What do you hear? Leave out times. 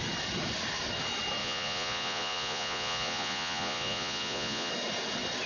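Milwaukee battery-powered leaf blower running at full speed, a steady loud rush of air with a high whine, blowing dust out of a laser water chiller's coil.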